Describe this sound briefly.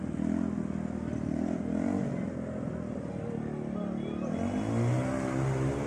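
Go-kart's Bajaj motorcycle engine running as the kart drives.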